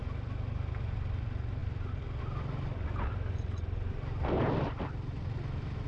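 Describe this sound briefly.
Suzuki Gixxer 155's single-cylinder four-stroke engine and exhaust running steadily at low road speed, heard from the rider's seat with road and wind noise.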